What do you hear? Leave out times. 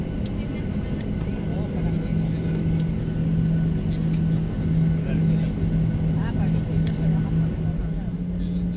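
Inside the cabin of a Boeing 737-700 taxiing after landing: steady drone of the CFM56 engines at taxi idle, with a constant low hum and rumble.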